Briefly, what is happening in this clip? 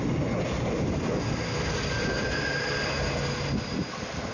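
Shizuoka Railway 1000 series electric train passing close by, its wheels rumbling on the rails over a steady low hum.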